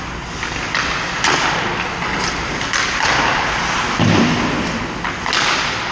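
Hockey sticks and puck clacking sharply on the ice several times, echoing around an indoor rink, over a steady hiss of skates on the ice; a duller thud about four seconds in.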